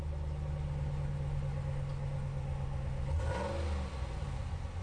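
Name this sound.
truck exhaust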